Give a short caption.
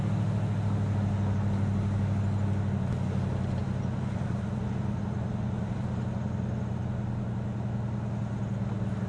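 1972 Buick Riviera's 455 cubic-inch V8 with factory dual exhausts running steadily under way, heard from inside the cabin.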